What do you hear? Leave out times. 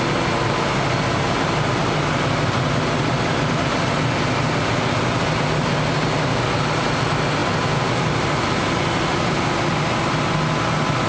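Diesel machinery running at a steady speed in a tugboat's engine room.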